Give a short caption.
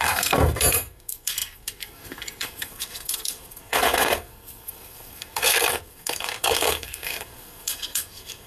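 Steel sockets and tools clinking and clacking as they are handled in and picked out of a socket-set case.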